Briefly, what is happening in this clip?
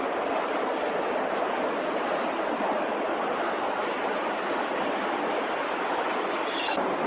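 Continuous loud din of a car-body assembly line.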